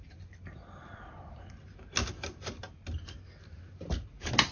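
Light, irregular clicks and clinks of small metal parts and hand tools being handled and picked up, with a soft rustle early on; the loudest clicks come about four seconds in.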